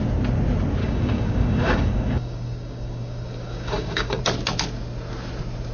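A steady low hum of room noise cuts off about two seconds in. About three and a half seconds in comes a quick run of sharp clacks: clothes hangers knocking against a closet rod as a shirt is pulled off it.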